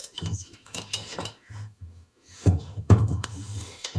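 Short knocks and clicks of a metal scissor-arm stand and its table clamp being handled and fitted together, the loudest knocks a little under three seconds in.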